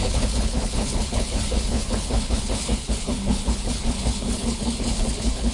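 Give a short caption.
Wheels of a CSX Tropicana juice train's refrigerated boxcars rolling along the rails at close range: a steady low rumble with a continuous clickety-clack.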